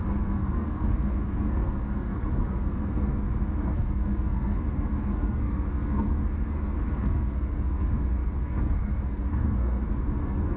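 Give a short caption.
Steady road and engine noise of a car being driven, an even rumble that does not rise or fall.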